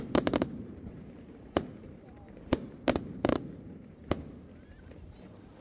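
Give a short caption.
Fireworks display.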